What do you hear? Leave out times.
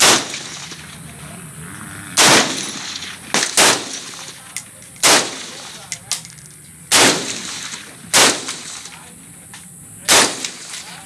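Single rifle shots from a semi-automatic AR-15-type rifle with a 20-inch M16A2 upper.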